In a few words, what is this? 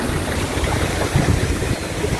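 wind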